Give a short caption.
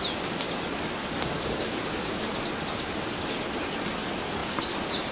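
Steady outdoor background noise with small birds chirping and giving short rapid trills now and then.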